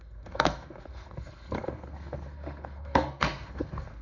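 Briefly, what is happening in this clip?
Small cardboard box being handled and opened by hand: rustling and scraping of the cardboard flaps, with several sharp knocks and scrapes.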